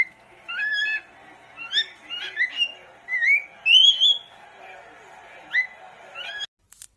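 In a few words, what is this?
cockatiel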